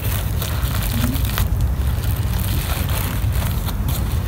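Soft crinkling and rustling of paper and tape as a paper-wrapped tube is twisted and handled, with a few small clicks over a low steady rumble.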